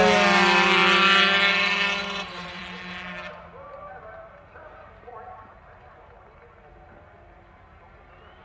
Unnamed Road, Derby, UK - british motorcycle grand prix 2006 ... 125 race ...
british motorcycle grand prix 2006 ... 125 race ... one point stereo mic to mini disk ...